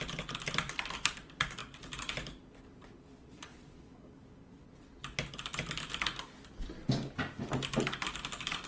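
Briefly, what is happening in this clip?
Fast typing on a computer keyboard: runs of rapid keystrokes, three long ones, with short pauses between them.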